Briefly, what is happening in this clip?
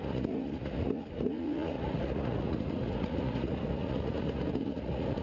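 Enduro dirt bike engine, heard close up from the bike's own handlebar camera, revving up and falling back again and again as the bike rides the trail.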